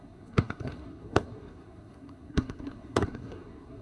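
Aerial firework shells bursting: four sharp bangs at uneven intervals about a second apart, each trailing off in a short echo.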